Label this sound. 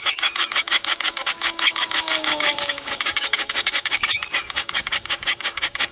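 file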